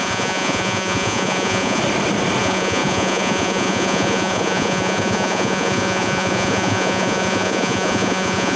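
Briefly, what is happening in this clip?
Chevrolet S10 pickup engine idling steadily, with a faint high whine riding over it. It is running cold with a motor flush mixed into the old oil before the oil is drained.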